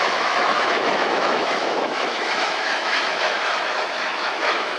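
Boeing 787's twin GE GEnx turbofans at takeoff thrust as the airliner climbs out just after liftoff: loud, steady jet engine noise.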